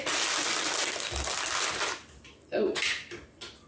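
Plastic bag of cake mix crinkling as it is handled, for about two seconds.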